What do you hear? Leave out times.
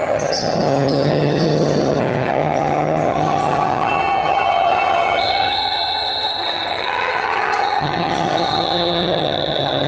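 Futsal game sound in a sports hall: the ball being kicked and bouncing on the wooden floor amid players' shouts, echoing in the hall.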